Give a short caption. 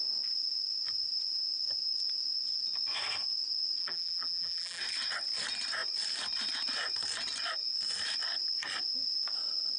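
Insects chirring without a break in a steady high-pitched tone.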